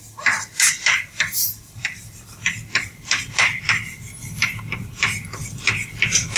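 Chalk writing on a chalkboard: an irregular run of sharp taps, a few a second, with short scratches as each stroke is drawn.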